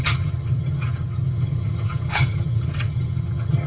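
Two faint clicks, one just after the start and one a little past the middle, as a timing chain and its guide are worked into place by hand on the engine, over a steady low hum.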